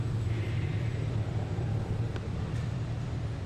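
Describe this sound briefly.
A vehicle engine running steadily.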